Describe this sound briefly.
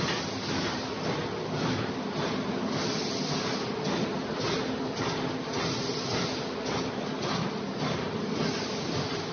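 Thermoforming machine running in production, making PLA lids: a steady mechanical hum under a continuous busy clatter, with frequent short hisses.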